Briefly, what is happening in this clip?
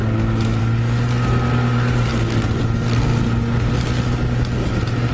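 Yamaha snowmobile engine running at a steady cruising speed, heard close up beside the track as it rides along a snow trail.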